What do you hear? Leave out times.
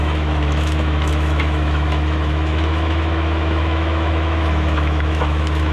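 Diesel engine of heavy machinery running loud and steady at a constant speed, with a few sharp cracks over it.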